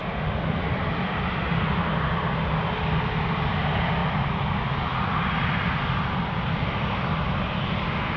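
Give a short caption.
Airbus A350 jet engines running, a steady rumble with a broad hiss that slowly grows louder.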